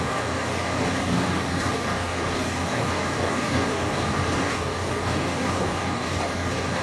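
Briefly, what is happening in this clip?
Jenz HEM 561 Z wood chipper running steadily as a crane grapple feeds it wood.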